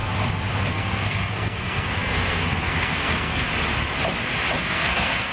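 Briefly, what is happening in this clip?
A Class 55 Deltic diesel-electric locomotive approaches slowly and draws alongside, its Napier Deltic two-stroke engines making a steady low drone.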